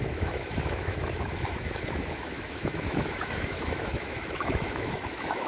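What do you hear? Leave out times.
Wind buffeting the microphone over a steady wash of shallow sea water, with light splashing from feet wading through it.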